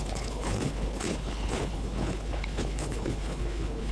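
A person chewing a crunchy chip close to a headset microphone: a row of crisp crunches, the loudest about every half second in the first two seconds, then softer chewing.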